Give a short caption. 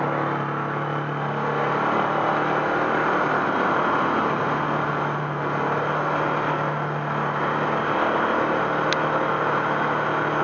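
Side-by-side UTV engine running at a steady pace while driving through muddy water and along a dirt trail, its steady hum over a rush of water and tyre noise.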